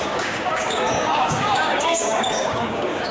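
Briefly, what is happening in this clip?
A basketball game in a large gym: a ball dribbling and bouncing on the hardwood court while spectators chatter and call out.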